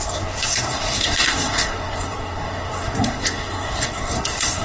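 A sheet of paper being folded and creased by hand on a wooden tabletop: soft crinkling and rubbing with scattered small crackles.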